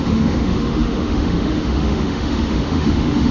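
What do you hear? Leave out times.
Wind blowing across the microphone: a steady low rumble.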